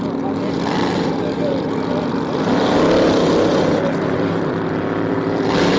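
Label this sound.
race boat engine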